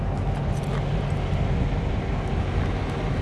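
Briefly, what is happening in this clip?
Steady low rumble of vehicle engines running, unchanging throughout, with a few faint light clicks on top.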